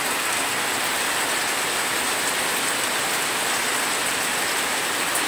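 A steady, even hiss of noise with no distinct events in it.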